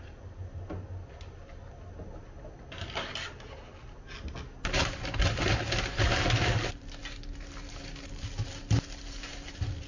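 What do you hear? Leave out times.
Groceries being unpacked by hand: a plastic clamshell egg pack and a paper grocery bag crinkling and rustling, with irregular clicks, taps and knocks as items are handled and set down.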